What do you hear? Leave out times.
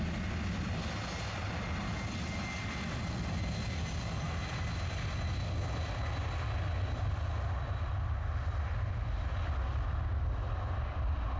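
Boeing 747-400F freighter's four jet engines spooling up for takeoff.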